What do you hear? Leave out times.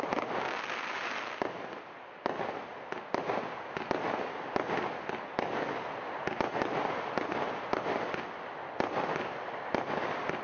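A 216-shot consumer fireworks compound box (Monkey Madness) firing a dense, continuous barrage. Shots launch and burst in quick succession without a pause, mixed with the sputter of crackling stars.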